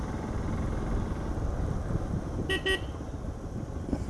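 Steady low rumble of wind and road noise from a motorcycle ride, with a vehicle horn giving two short toots in quick succession about two and a half seconds in.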